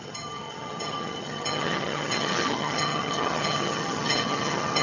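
Grade crossing signal bell ringing rapidly and steadily, about three strikes a second, fading in at first.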